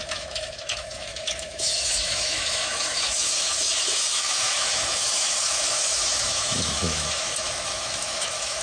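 A whole turkey being lowered into hot oil in a turkey-fryer pot: a sizzle starts suddenly about one and a half seconds in, is strongest a couple of seconds later, then carries on steadily as the bird fries.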